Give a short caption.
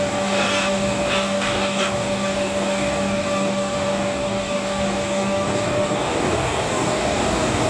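Jet airliner's engines heard from inside the passenger cabin while taxiing.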